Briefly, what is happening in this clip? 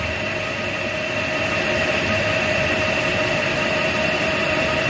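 Industrial Hobbies CNC square column mill running a test program without cutting: the spindle spins with a steady whine while the axes move the table at 40 inches per minute.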